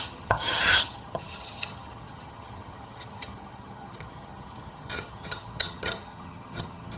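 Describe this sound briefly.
Putty knife scraping across a wooden board as Bondo body filler is mixed with its hardener: short scrapes and taps.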